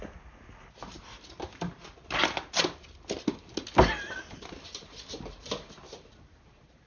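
A pet raccoon rummaging in a wardrobe among hanging jackets, making a run of rustles, scrapes and knocks. The loudest is a thump about four seconds in.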